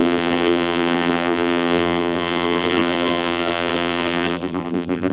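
Slow-moving train of red-and-yellow electric maintenance cars rolling past, its wheels rumbling steadily on the rails with faint squealing.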